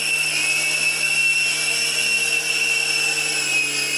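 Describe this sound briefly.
iRemoco remote-control micro helicopter in flight.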